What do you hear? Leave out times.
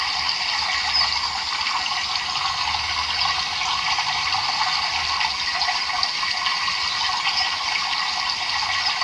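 Steady, even rushing water sound, thin and hissy, with no pitched tones.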